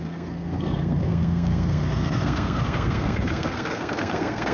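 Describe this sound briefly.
Max Buffalo 6x6 amphibious ATV's engine running as the machine drives over rough ground.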